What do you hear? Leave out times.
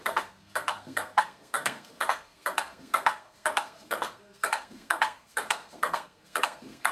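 Table tennis rally.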